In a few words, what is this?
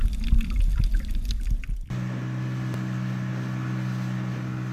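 outboard motor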